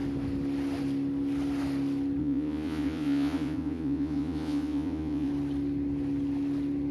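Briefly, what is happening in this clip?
Engine running at a steady speed, a constant drone.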